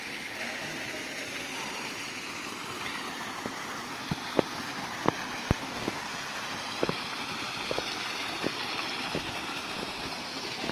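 Steady rush of a small waterfall spilling over rock ledges into a pool. From about three and a half seconds in, a string of sharp, irregular taps cuts through it.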